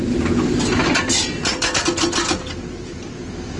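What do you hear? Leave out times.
Hydraulic breaker on a JCB 3DX backhoe loader hammering a concrete lamp-post footing.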